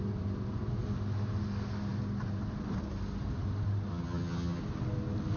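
Small boat's outboard motor running steadily while under way, with the rush of water past the hull and wind on the microphone.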